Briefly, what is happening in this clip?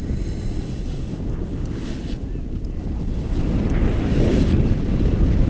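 Wind from a tandem paraglider's flight buffeting an action camera's microphone.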